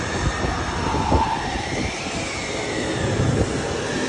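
Wind from the ride's effect blowers buffeting the phone's microphone: a steady rushing noise with low rumbling gusts. A faint whine rises and falls underneath.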